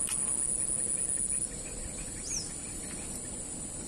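Insects droning at a steady high pitch, part of the drone cutting off under two seconds in, with a short rising-and-falling chirp repeating about every two seconds. A single sharp click sounds near the start.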